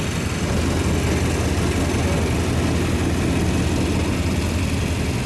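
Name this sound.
boat engine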